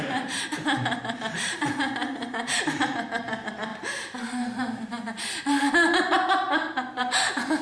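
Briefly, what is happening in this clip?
A woman laughing helplessly in a long, unbroken fit of giggles and chuckles.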